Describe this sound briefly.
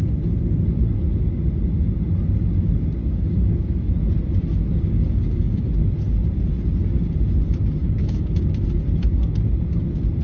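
Airliner cabin noise: the steady low rumble of the jet engines and airflow heard from inside the passenger cabin.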